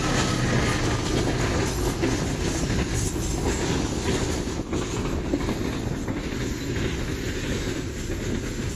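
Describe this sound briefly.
Container freight train passing close at speed.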